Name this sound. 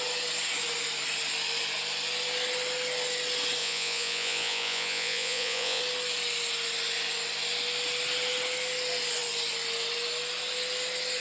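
steam cleaner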